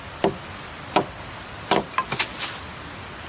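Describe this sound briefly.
Hatchet chopping a stick of wood held upright on a log.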